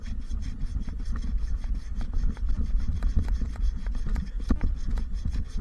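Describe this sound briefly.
Curved pruning handsaw sawing through a tree trunk in steady back-and-forth strokes, cutting the back cut on a rigged section.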